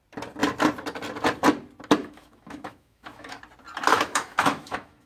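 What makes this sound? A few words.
printer cartridge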